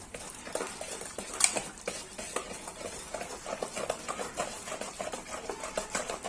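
Wire whisk beating thick semolina-and-yogurt batter in a stainless steel bowl: a quick run of light clicks and wet scrapes as the wires knock the bowl, with one sharper clink about one and a half seconds in.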